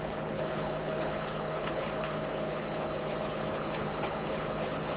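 Steady electrical hum with a few faint, scattered ticks over it.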